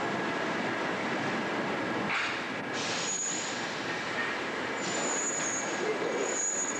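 Paris Métro line 12 train running past along the track, a steady loud rumble of wheels on rail. Its wheels give a high-pitched squeal briefly about halfway through and twice more near the end, and a couple of sharp knocks come shortly before the first squeal.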